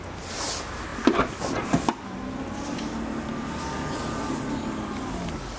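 Audi Q5 tailgate opening: a few sharp latch clicks and knocks, then the power tailgate's motor whirring steadily for about three seconds, its pitch falling as it comes to a stop.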